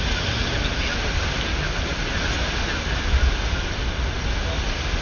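Steady outdoor background: low wind rumble on the microphone under an even hiss, with no distinct events.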